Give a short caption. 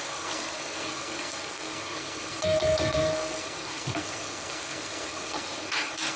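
Beef, onion and carrots sizzling as they fry in a stone-coated kazan, stirred with a spatula that scrapes and clinks against the pot now and then: the meat-and-vegetable base for plov.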